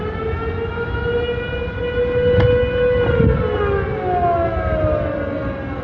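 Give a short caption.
Siren wailing, its pitch slowly rising, holding and falling in about three long cycles.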